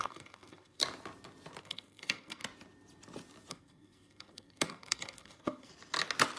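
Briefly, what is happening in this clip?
Plastic retail packaging being torn open and crinkled by hand, with scattered clicks and rustles.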